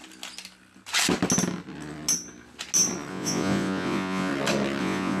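Beyblade spinning tops in a plastic stadium. A sharp clack about a second in as the second top is launched is followed by a steady whirring hum from the two tops, with a few light clicks.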